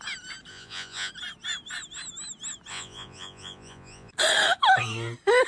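A rapid run of high, warbling chirps, about five a second, then a loud harsh burst about four and a half seconds in, followed by a man's wailing yell falling in pitch.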